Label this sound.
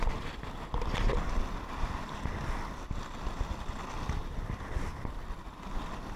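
inline skates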